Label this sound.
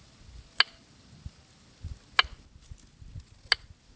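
wood knocks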